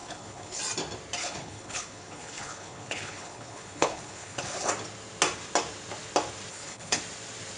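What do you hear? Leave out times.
Steel slotted spoon scraping and knocking against a steel kadhai as a spice masala is stirred while frying in oil, with a steady sizzle underneath. The masala is being roasted until the oil separates.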